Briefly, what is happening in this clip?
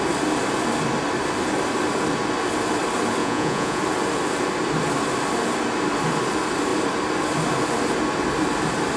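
UV flatbed inkjet printer running while printing on a large clear plastic sheet: a loud, steady mechanical whir and hiss as the print-head carriage travels, with a thin steady tone and a regular pulsing in the high hiss.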